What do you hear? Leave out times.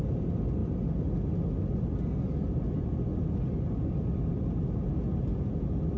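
Airbus A320 heard from inside the cabin as it moves along a wet runway: a loud, steady rumble of the engines and airframe.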